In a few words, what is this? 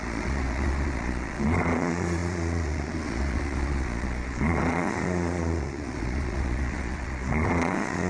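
car exhaust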